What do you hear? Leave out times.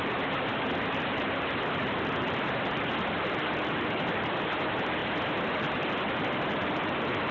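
Loud, steady rushing noise with a faint steady engine tone beneath it. It fits the O.S. .46 glow engine of a Prangster RC model plane running in flight, recorded through a mobile phone's microphone.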